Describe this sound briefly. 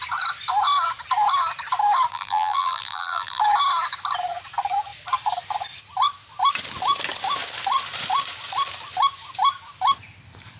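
Recorded calls of the tikling, a rail, played through a small phone speaker as a lure.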